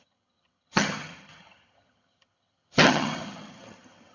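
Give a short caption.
Reloadable canister firework shells (Bright Star Super Nova) going off.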